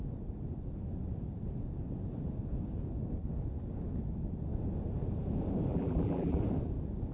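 Wind rushing over an action camera's microphone while skiing downhill, with skis hissing over the snow. It swells about five and a half seconds in and eases off near the end.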